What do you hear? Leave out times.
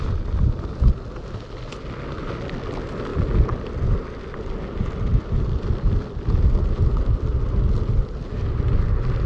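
Wind buffeting the microphone while riding a Onewheel GT electric board, a gusty low rumble throughout.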